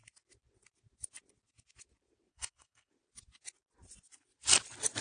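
Small clicks and taps of an angle grinder's metal gear head being handled and taken apart by hand, with a louder scraping rattle lasting under a second near the end.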